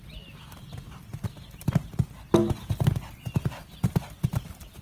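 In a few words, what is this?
horse hooves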